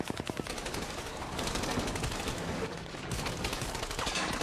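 Firefight in a film soundtrack: sustained automatic gunfire, rapid shots overlapping without a break.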